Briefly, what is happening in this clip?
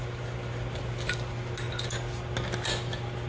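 Small metal clinks and taps of bolts and washers being handled and set into the bolt holes of a Flygt 3152 submersible pump's housing: a few scattered clicks.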